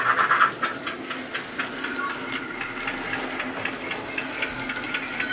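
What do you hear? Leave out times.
Sound-fitted Bachmann 45XX Prairie tank model, its Loksound 5 micro decoder playing a Jamie Goodman GWR steam sound through a small sugarcube speaker.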